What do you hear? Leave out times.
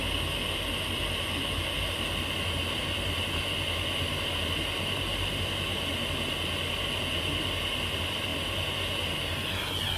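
Butane soldering iron hissing steadily as it heats a nickel tab and melts solder onto it.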